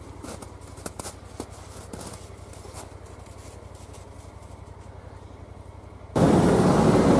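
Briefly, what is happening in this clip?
A vehicle engine runs steadily from on board while riding, with small changes in speed.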